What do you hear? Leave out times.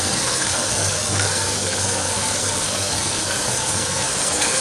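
Pedal-powered bicycle on a trainer stand driving a generator.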